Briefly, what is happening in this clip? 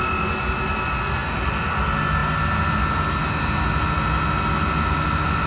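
Wind tunnel fan running steadily at about half its top speed (25 Hz on its drive): a steady rush of air with a constant high whine over a low hum.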